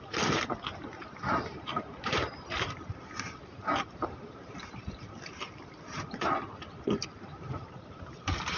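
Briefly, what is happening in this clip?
Scattered knocks and scrapes of a shrimp trawl net and rope being handled on a small wooden boat, at irregular intervals.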